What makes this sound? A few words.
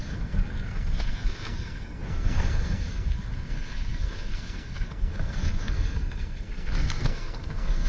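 skis on snow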